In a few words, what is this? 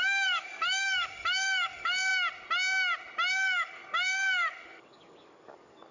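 peacock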